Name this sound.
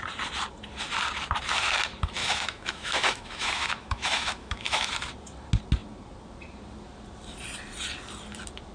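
sieve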